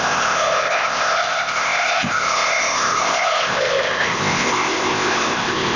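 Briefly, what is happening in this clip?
UAZ off-roader's engine running hard under load, its pitch rising and falling unsteadily as the vehicle sits bogged in deep mud with its wheels spinning and churning the mud.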